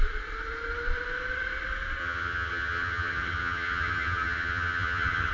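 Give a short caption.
Electric go-kart's motor whining, its pitch climbing again and again as the kart accelerates out of corners, over a steady higher whine and a low rumble.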